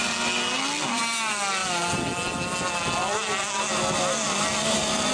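Motors of several radio-controlled racing boats running at speed, their pitch rising and falling as they race and turn.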